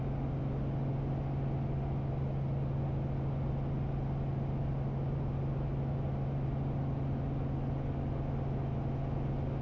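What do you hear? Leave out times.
Robinson R44 Raven II helicopter heard from inside the cabin while hovering: its six-cylinder Lycoming piston engine and rotors make a steady drone with a strong low hum, unchanging throughout.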